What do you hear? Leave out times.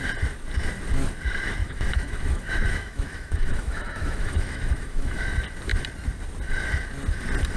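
Mountain bike ridden at speed: wind buffeting the on-bike camera microphone over tyre rumble on tarmac.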